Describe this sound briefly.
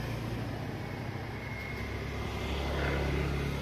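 A motor vehicle's engine running past.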